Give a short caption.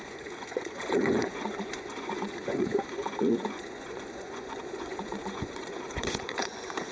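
Muffled, steady drone of water and a boat engine as heard by an underwater camera, with several dull knocks.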